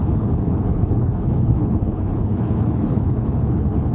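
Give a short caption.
Steady low road and engine noise of a moving car, heard from inside the cabin.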